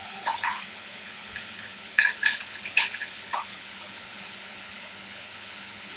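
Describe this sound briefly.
Plastic toys knocking and clicking together as they are handled on a hard tiled floor, in scattered groups of light taps.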